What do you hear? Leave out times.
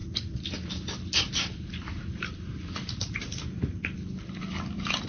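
People eating: irregular crunching and clicking sounds over a steady low hum.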